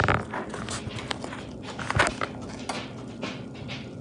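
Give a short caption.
Hands working an unwired Littleton ceiling fan.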